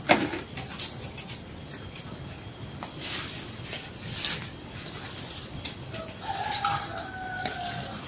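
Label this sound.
chicken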